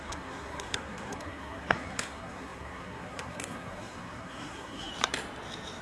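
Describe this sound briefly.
Street cats eating dry kibble from plastic tubs: scattered sharp crunches and clicks of kibble and tubs, over a steady low outdoor hum.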